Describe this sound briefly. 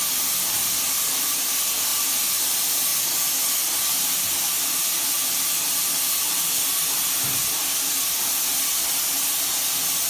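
Graco Mark V airless sprayer's spray gun hissing steadily as it atomises finish compound for a level five drywall finish, with a faint steady whine underneath.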